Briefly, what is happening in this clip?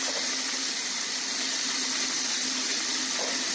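Sirloin steak, potato and carrot pieces sizzling steadily in hot oil in a frying pan, with a steady low hum beneath.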